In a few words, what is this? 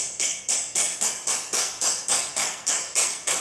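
hammer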